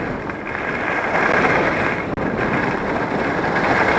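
Steady rushing noise of skiing downhill with a helmet camera: skis sliding over groomed snow mixed with wind on the microphone.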